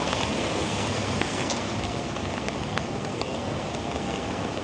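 Steady rain falling: an even hiss with faint ticks of single drops.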